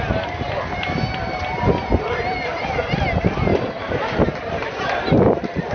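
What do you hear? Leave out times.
Footsteps of a large crowd of runners on a tarmac road, mixed with many voices talking and calling among the runners and onlookers.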